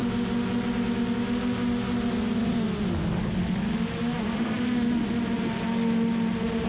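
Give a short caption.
Hubsan Zino Pro quadcopter's motors and propellers buzzing steadily in flight, heard up close from a GoPro mounted on the drone's top.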